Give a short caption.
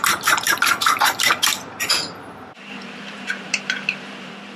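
A metal fork beating eggs in a ceramic bowl.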